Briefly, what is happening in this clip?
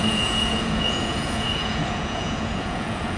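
Four-car vintage Kotoden electric train pulling away and receding.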